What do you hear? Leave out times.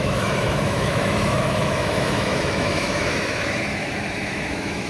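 Tractor pulling a Simba Freeflow seed drill drives past.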